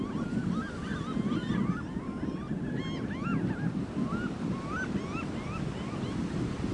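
Gulls calling: many short cries that rise and fall in pitch, overlapping and coming thick through most of the stretch, thinning near the end. Underneath is a steady low rush of wind on the microphone and surf.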